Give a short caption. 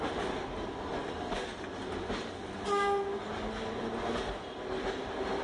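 Heliopolis tram running along the track, heard from inside the driver's cab: a steady rumble and rattle of the car and its wheels on the rails, with a motor whine that rises and falls.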